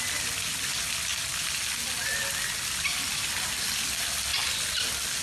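Steady hissing outdoor ambience with a few faint, short bird whistles, about a second apart early on and again a little after two seconds in, and a few light clicks near the end.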